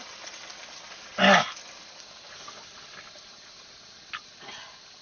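Water boiling in an iron wok over a wood fire, with a few small clicks, and one short loud burst about one and a half seconds in.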